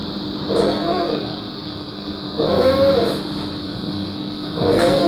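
A cat meowing faintly three times, each call rising and then falling in pitch, about two seconds apart, over a steady electrical hum.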